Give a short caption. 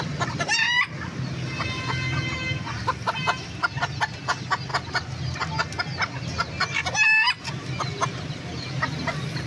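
Chickens clucking and chattering steadily.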